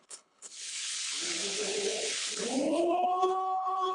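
A thick piece of meat sizzling hard on a hot pan, the sizzle starting suddenly about a second in. Voices join with a long, rising exclamation of admiration that is held to the end.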